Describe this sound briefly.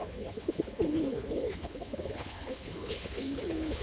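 Andhra high flyer pigeons cooing, a continuous run of overlapping, gliding coos.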